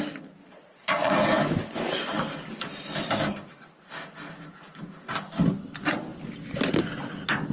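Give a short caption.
Irregular clusters of sharp clicks and knocks with rustling between them: hands handling the heater and gear inside a small ice-fishing tent while lighting the heater.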